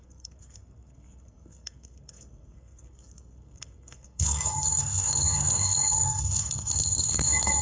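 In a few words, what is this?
bell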